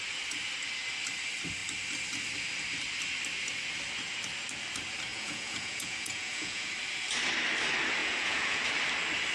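Light metal clicks and taps of hand tools working on a pellet mill's ring die and roller assembly, over a steady hiss. About seven seconds in, a loud hissing rush starts suddenly and fades over a few seconds.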